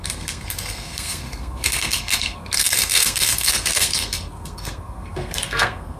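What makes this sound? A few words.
packet crinkling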